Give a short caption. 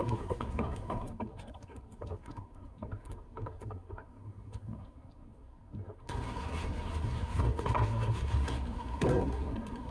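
Water boiling in a stainless saucepan around an upturned glass jar that is being sterilised, a dense pattering of bubbles and small ticks.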